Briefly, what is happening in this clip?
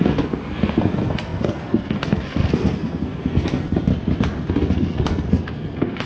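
Many fireworks going off at once: a dense, unbroken run of sharp bangs and crackles over a steady low rumble.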